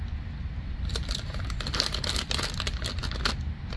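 Plastic packaging crinkling and crackling as small tools are handled and unwrapped, the crackles growing busier about a second in.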